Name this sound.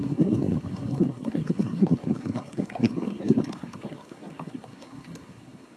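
pouring water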